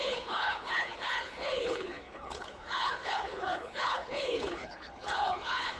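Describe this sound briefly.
Squad of cheerleaders shouting a rhythmic cheer in unison, punctuated by sharp hand claps, with crowd voices mixed in.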